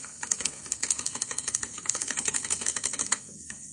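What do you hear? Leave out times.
Fast typing on a Leaven K620 60% mechanical keyboard: rapid runs of key clacks in bursts.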